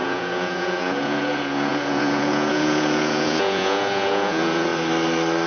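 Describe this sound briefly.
Yamaha dirt bike engine held at high revs through a long wheelie, its pitch stepping up and down with the throttle.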